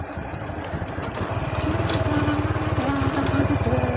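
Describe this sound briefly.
Motorcycle engine running under way.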